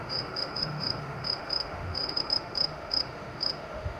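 A cricket chirping in the background, in short high chirps of about three to four a second at an uneven pace.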